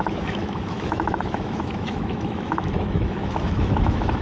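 Spinning fishing reel clicking in several quick short bursts as a hooked fish is played on the rod, over a steady wash of wind and water.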